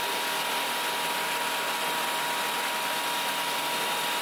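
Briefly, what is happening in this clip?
A small boat's outboard motor running steadily at cruising speed, with a steady high whine, over the constant rush of the hull moving through the water.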